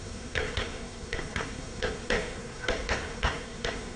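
Keys of a white push-button desk telephone being pressed to dial a number: about ten sharp clicks, often in quick pairs, starting about half a second in.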